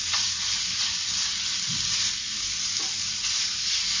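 Grated carrot halwa sizzling in a nonstick frying pan as a wooden spatula stirs and scrapes it, with a few faint taps of the spatula. The halwa is cooked down almost dry, being dried out for barfi.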